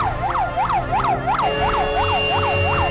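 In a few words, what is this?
fire truck siren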